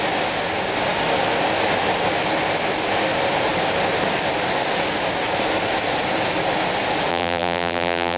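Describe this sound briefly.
Steady hiss of compressed-air spray guns spraying spray-chrome (silvering) chemicals onto a large form, with a faint steady hum underneath.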